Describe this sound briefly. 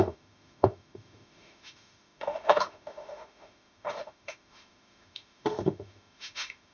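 A chocolate-cup sponge cake with whipped cream being handled, bitten and eaten close to the microphone.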